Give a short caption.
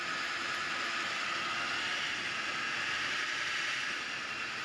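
Motor-driven spice grinding mill (pulverizer) running steadily under load, grinding dried red chillies and spices into chilli powder. It makes a loud, even mechanical noise.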